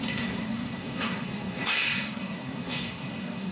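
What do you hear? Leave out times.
Aluminium door rail being fitted onto the edge of an MDF sliding wardrobe door panel.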